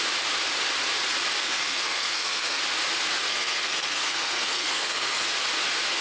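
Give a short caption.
AMT model gas turbine jet engine (about 45 lb thrust) running on a test bench: a loud, steady rushing hiss with a high thin turbine whine.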